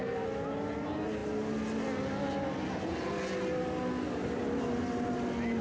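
Several winged micro sprint cars running together on a dirt oval, their engines overlapping in a steady drone with pitches drifting only slightly and no hard revving.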